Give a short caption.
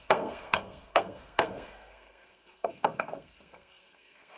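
Hammer blows on wood in two quick runs.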